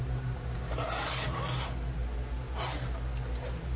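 Sliding paper trimmer's cutting head drawn along its rail, slicing through a sheet of paper: a rasping stroke about a second in lasting nearly a second, then a shorter rasp near three seconds.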